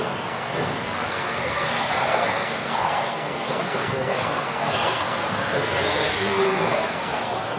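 Motors of several electric RC off-road cars racing together, a shifting high whine whose pitch rises and falls over and over as the cars accelerate and brake.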